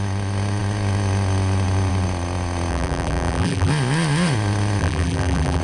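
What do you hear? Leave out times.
Acme Conquistador RC monster truck's two-stroke nitro engine, heard close up from an onboard camera, revving up and down repeatedly as it drives.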